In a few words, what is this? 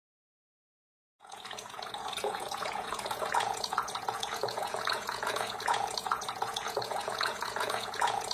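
cutlery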